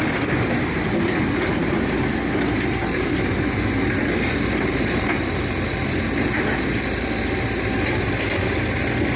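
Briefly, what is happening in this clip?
Engines of a Tata 140 excavator and a tractor with a loaded trolley running steadily, with scattered knocks and clatters.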